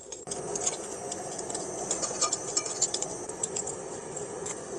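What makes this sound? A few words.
cooking gear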